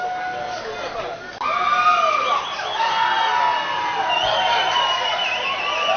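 Concert audience between songs: many voices talking and calling out at once, heard faintly from within the crowd.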